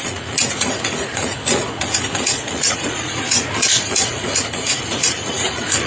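A metal utensil clinks against the side of a stainless steel pot while stirring red colouring into hot liquid agar jelly: sharp, irregular taps, about two to three a second.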